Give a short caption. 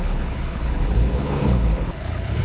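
Freshly rebuilt Renault Kangoo 1.5 dCi (K9K) turbodiesel engine pulling away under light throttle, its note rising and falling several times as the van is driven out.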